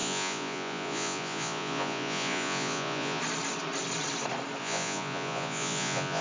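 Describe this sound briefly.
Paintbrush rubbing across a canvas in a series of short, irregular strokes.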